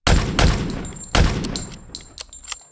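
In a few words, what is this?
cracks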